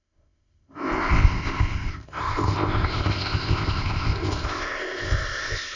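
A brown bear roaring and growling loudly, starting suddenly about a second in, breaking off briefly a little after two seconds, then going on.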